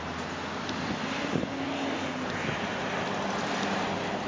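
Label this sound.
fire truck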